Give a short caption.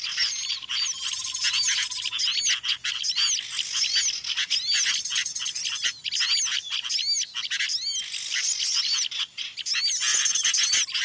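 Bird-lure recording: a dense, noisy chorus of small songbirds chirping rapidly without a break, mixed with sooty-headed bulbul calls, a sound used to draw small birds in.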